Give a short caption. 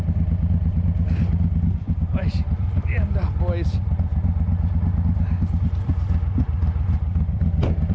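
Wheel Horse garden tractor engine running steadily under load, with scattered knocks and clatter from the machine bouncing over rough snow.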